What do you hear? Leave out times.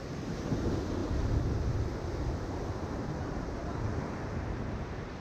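Surf washing onto a sandy beach, with wind rumbling on the microphone.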